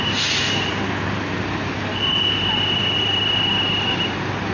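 Railway yard ambience: a steady low hum under a thin, steady high-pitched tone that stops and comes back twice. A brief hiss sounds about half a second in.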